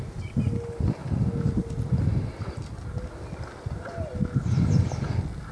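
RC rock crawler creeping over loose wooden planks: irregular knocks and thumps of its tires and chassis on the boards, with a faint motor hum coming and going.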